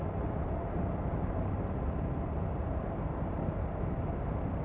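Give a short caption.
Car driving along a road: steady road and tyre noise under a low engine hum.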